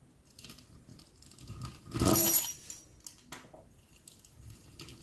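Metal fluted pastry wheel rolling through thin sesame dough on a hard worktop: faint scraping and ticking, with one sharp metallic clink about two and a half seconds in.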